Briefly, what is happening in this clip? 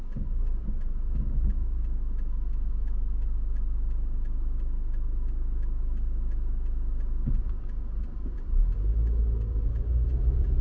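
Car driving along the road, a steady low rumble of engine and tyres.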